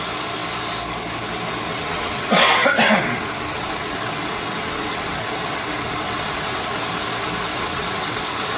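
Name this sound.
pressure cooker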